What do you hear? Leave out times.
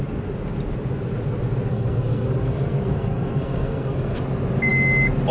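Steady engine and road noise inside the cabin of a 2005 Honda Civic coupe, its 1.7-litre four-cylinder and automatic cruising at road speed.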